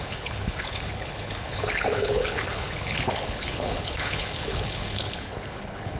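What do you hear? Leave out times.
Water running from a tap into a basin sink and splashing over hands being washed under it.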